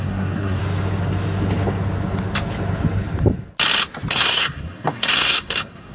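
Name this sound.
engine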